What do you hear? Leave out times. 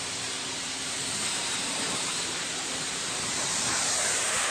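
High-pressure wand at a self-service car wash spraying water with a steady hiss.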